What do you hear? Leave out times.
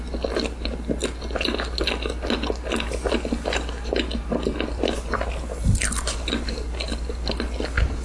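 Close-miked eating of whipped-cream cake: chewing and many small wet mouth clicks as spoonfuls are taken and chewed, over a steady low hum.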